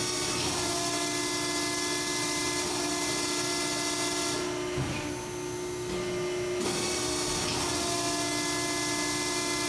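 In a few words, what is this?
hydraulic press brake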